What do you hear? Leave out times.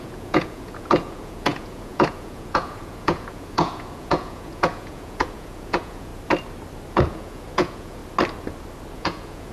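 Axe hewing the side of a log into a beam.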